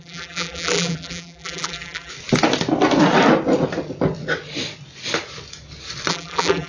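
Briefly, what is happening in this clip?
Thin plastic bag crinkling and rustling as it is handled.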